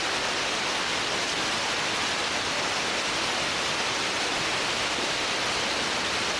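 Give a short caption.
The Johanneswasserfall, a tall mountain waterfall, rushing as a steady wash of falling water that slowly grows louder.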